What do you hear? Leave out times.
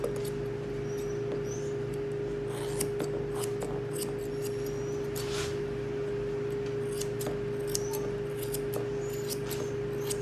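Grooming shears snipping the hair around a puppy's front foot in quick, irregular cuts, over a steady background hum.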